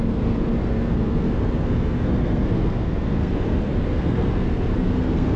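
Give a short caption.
Mercedes S65 AMG's twin-turbo V12 running at a steady high speed, a faint even engine drone under a constant rush of wind and road noise, with no revving or gear changes.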